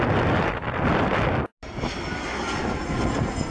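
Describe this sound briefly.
Boeing 757 jet engines during a landing, heavily buffeted by wind on the microphone.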